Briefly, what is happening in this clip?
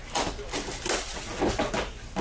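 Hands opening a sealed hobby box of trading cards and taking out the foil-wrapped packs: irregular rustling, crinkling and scraping of wrap, cardboard and foil packs.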